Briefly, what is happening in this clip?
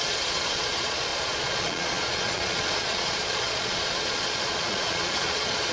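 Steady whine and rush of jet airliners idling on an airport apron, with several steady tones held over an even hiss.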